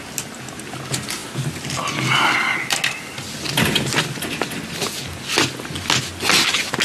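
Sheets of paper rustling as they are handled on a desk, followed in the last two seconds by about four sharp knocks or taps on the desk.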